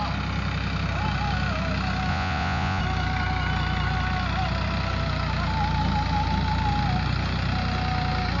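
New Holland 3630 tractor's three-cylinder diesel engine running steadily at low speed while hauling a trolley loaded with soil.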